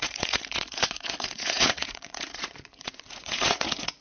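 Foil wrapper of a hockey trading-card pack crinkling and tearing as it is ripped open by hand. The crackling is loudest about two seconds in and again shortly before it dies away near the end.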